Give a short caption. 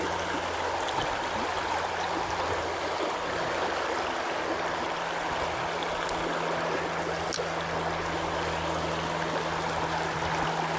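Shallow river riffle running steadily over a rocky bed, an even rushing of water.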